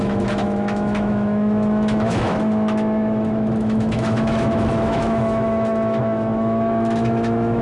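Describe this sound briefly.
Lada 2108 rally car's four-cylinder engine running hard, heard from inside the cabin. The engine note drops briefly at gear changes a few times.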